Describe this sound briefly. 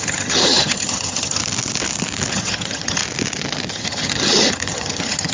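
A fire of dry twigs and brush crackling, with many faint pops and ticks.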